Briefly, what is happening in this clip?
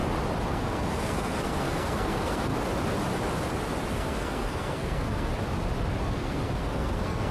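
Surf: waves breaking and washing onto a shore in a steady rush.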